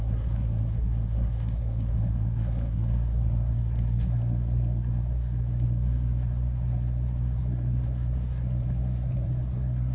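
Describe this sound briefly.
1982 Ford F-150 engine running steadily under way at low speed, heard loud inside the cab, its exhaust broken just after the manifold. A steady low drone.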